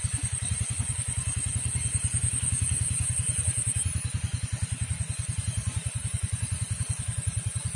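A small engine running steadily at idle, a low, fast and even chugging.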